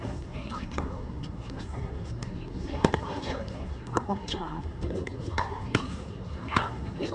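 Sharp clacks of pickleballs being struck and bouncing, about seven at uneven spacing, over faint background talk.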